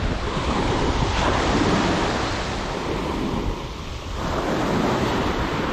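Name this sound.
waves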